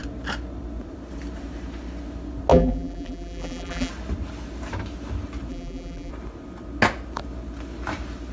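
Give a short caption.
Small clicks and light taps of a plastic measuring spoon and a glass measuring cup as dry spices are spooned in, over a faint steady hum.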